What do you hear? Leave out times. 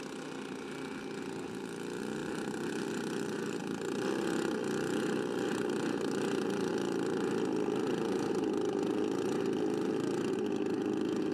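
Twin engines of a giant-scale radio-controlled Grumman S-2 Tracker model running at low throttle as it taxis. The steady hum grows louder as the plane comes close and passes.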